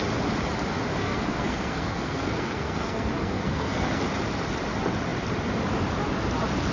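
Small waves lapping on the shore in a steady, even wash of water noise, with some wind buffeting the microphone.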